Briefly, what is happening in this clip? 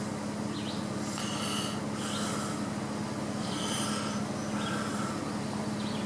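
Pickup truck engine idling with a steady hum.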